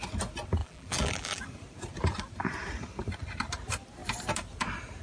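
Small metal screws and a metal bracket clicking and clinking against the sheet-metal casing of an electric hob as fingers position them, with the loudest clack about a second in.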